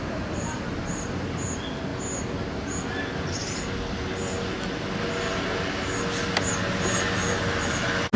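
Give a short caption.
Outdoor background of a steady low hum.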